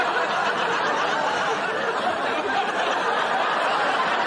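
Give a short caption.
A couple of faint clicks in near silence.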